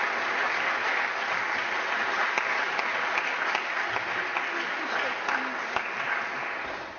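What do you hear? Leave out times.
Large audience applauding: it breaks out all at once and keeps up steadily as thick clapping.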